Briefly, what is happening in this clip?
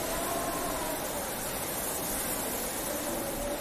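Blizzard wind howling.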